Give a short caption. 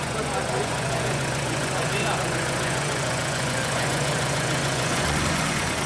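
Turbocharged Honda K-series four-cylinder idling steadily.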